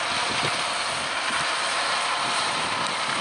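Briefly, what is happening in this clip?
John Deere 6250R tractor's six-cylinder diesel engine running steadily under load as it pulls a seven-furrow plough through the soil, with a faint steady whine.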